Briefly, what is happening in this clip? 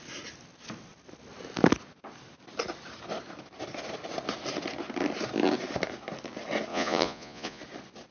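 Corrugated cardboard mailer box being torn and pulled open by hand.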